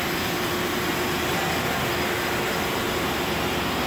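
Steady machine-shop background noise: an even rush with a faint steady hum, with no knocks or breaks.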